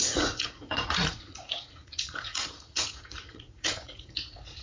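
Close-up eating of snow crab legs in spicy seafood-boil sauce: wet chewing and sucking at the meat, with lip smacks and sharp shell clicks coming irregularly, several a second.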